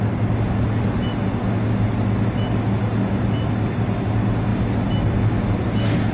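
Steady hum and fan noise of a running fiber laser welding machine and its water chiller, with six short high beeps from its touchscreen control panel as settings are tapped in.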